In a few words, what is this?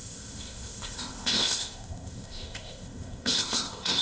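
spatula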